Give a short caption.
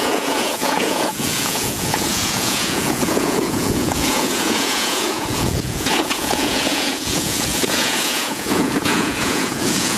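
Snowboard riding downhill: the steady scrape and rumble of a board's base and edges over hard-packed snow, mixed with wind rushing over the microphone, which gusts into low rumbles now and then.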